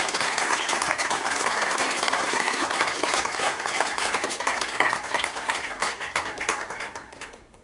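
Audience applauding, starting suddenly and dying away about seven and a half seconds in.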